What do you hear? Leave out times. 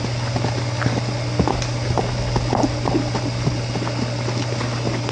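Hoofbeats of a young reining-bred horse cantering loose on soft dirt footing, irregular dull thuds with an occasional sharper knock.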